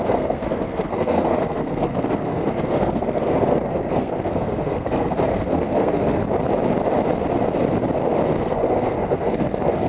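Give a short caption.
Steady wind rushing over the microphone of a rider-mounted camera on a galloping horse, an even roar with no breaks.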